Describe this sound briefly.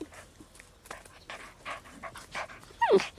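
Eight-week-old puppies scuffling and pattering on gravel.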